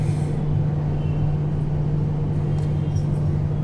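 A steady low hum, with faint soft handling noises from hands sealing and pressing a ball of stuffed dough.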